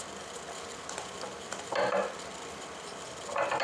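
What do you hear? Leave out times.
Metal parts of a custom PCP airgun's breech block and barrel clinking and clicking as they are handled and fitted together by hand.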